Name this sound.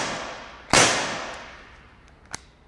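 BB revolver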